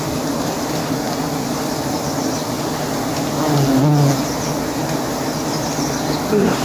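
Giant honeybees (Apis dorsata) buzzing steadily as a swarm around their exposed comb on a tree trunk. The buzz swells louder briefly twice, about halfway through and again near the end.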